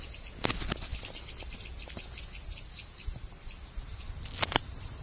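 Footsteps rustling through forest undergrowth, a light crackle throughout, with two pairs of sharp cracks, one about half a second in and one near the end.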